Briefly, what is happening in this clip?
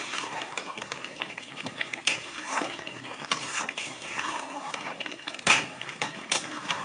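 Thick yogurt chicken curry being stirred in a kadai, the reduced gravy sizzling steadily.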